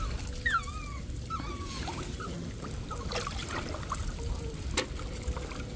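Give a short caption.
Water sloshing and lapping as a person wades chest-deep through a canal.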